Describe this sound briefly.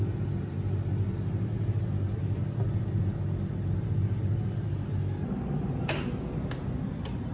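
Dawn ambience of insects chirping faintly over a steady low hum.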